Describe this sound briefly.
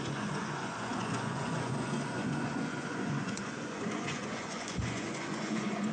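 Model railway locomotive running along the track: a steady electric-motor whir with the rumble of wheels on rail.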